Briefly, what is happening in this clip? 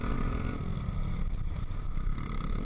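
Motorcycle engine running on the move, with heavy wind rumble on the microphone.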